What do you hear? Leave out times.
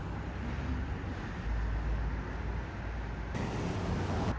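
City street traffic: cars driving past at low speed.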